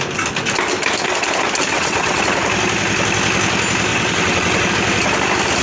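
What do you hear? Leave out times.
Dong Hai 16 hp single-cylinder diesel engine being hand-cranked.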